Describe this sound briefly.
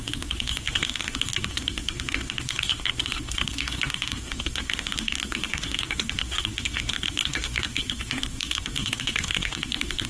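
Continuous typing test on a Mode SixtyFive 65% custom mechanical keyboard: a dense, steady stream of keystrokes. The board is built with lubed Konpeitou linear switches, Durock stabilizers, GMK Future Funk keycaps, a full POM plate, a polycarbonate top and an aluminum bottom, in the isolated top mount configuration.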